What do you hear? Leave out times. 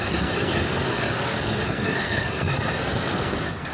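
Axial SCX6 Honcho 1/6-scale RC crawler's electric motor and drivetrain whining in spurts as it crawls over rocks, with dry leaves crunching under its tyres.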